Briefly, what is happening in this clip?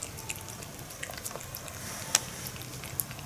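A cat eating flaked tuna from a plate: faint, quick licking and chewing clicks throughout.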